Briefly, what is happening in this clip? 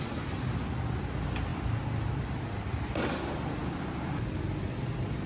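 Steady low rumble of road traffic, with a few short sharp knocks.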